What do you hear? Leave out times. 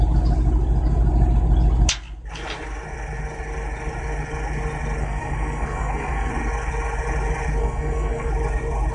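A vehicle engine idling close by, a steady low rumble.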